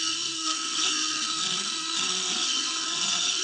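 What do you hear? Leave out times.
Homemade platina (contact-breaker points) fish-stunner inverter running on 24 V from two batteries, its vibrating points buzzing steadily while lighting an incandescent bulb load.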